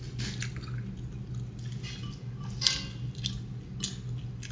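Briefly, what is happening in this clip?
Close-up chewing and mouth sounds of someone eating fried eggplant and meat: wet smacks, soft crunches and scattered clicks, over a steady low hum.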